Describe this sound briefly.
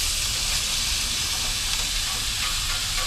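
Chopped chicken and peppers sizzling in a heavy skillet over a portable gas stove turned up high, a steady hiss over a low rush of burner flame.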